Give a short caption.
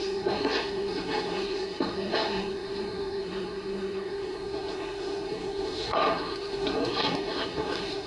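Hands kneading crumbly semolina dough in a speckled enamel bowl: scattered knocks and scrapes of hand and dough against the bowl.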